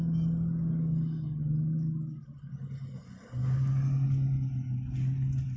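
A bogged four-wheel drive's engine held at steady revs in soft sand. It eases off about two seconds in, then picks up again at a lower, steady pitch.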